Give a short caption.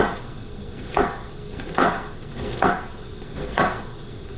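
Chef's knife chopping an onion on a cutting board.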